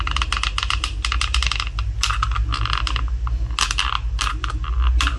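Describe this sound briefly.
Small handling clicks while a crocheted leaf is hot-glued onto a yarn tulip.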